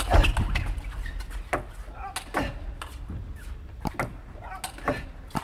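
Table tennis ball striking rackets and the table during a rally: a string of sharp, irregularly spaced clicks.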